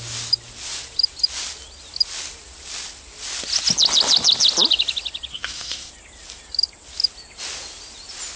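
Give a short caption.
Countryside ambience with small birds chirping now and then over a faint high insect hiss.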